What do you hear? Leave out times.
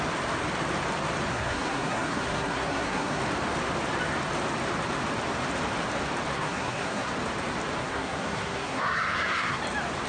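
Steady rain falling and splashing on a concrete walkway.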